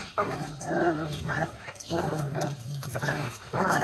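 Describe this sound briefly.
Two eight-month-old Kangal puppies growling in a series of short bursts as they play-fight.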